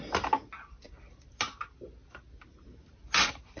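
Clear plastic cutting plates and a die being shifted into place by hand on a die-cutting machine's platform: a few light clicks and taps, then a short, louder scrape near the end.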